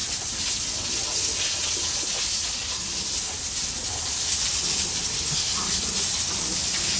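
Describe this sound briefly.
Water from a garden hose spraying steadily onto a concrete kennel floor, a constant hiss.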